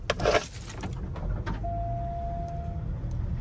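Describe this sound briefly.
Car driving slowly along a grassy farm track, a steady low rumble of engine and tyres.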